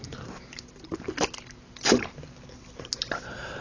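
A few faint, scattered clicks and crinkles of a plastic water bottle being handled after a drink.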